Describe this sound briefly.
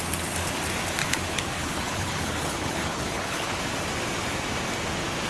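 Steady even hiss of outdoor background noise, with a few faint short ticks.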